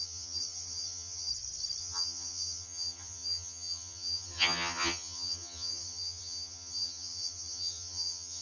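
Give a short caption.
Steady high-pitched chorus of field insects.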